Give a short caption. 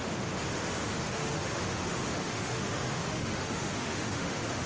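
Steady rush of the Periyar river's white water over rocks, a constant even roar.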